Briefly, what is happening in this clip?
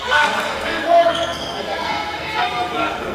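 Indistinct voices of players and spectators calling out in an echoing gym.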